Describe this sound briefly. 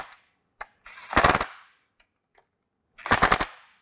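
Hand tools and metal parts being worked on a GM 3.6L V6 as the timing chain tensioner is fitted: scattered sharp metallic clicks and clinks, with a few short ratchet-wrench rattles, separated by quiet pauses.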